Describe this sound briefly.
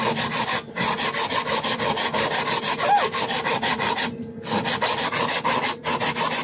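Wooden frame saw rasping back and forth through wood in quick, steady strokes, with several brief pauses.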